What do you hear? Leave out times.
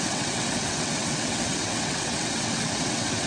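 Steady, even rush of water pouring over a low, stepped rock cascade and running through the shallow, rocky stream below it.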